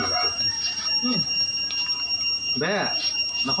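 Men's voices talking and calling out, over a faint steady high-pitched tone.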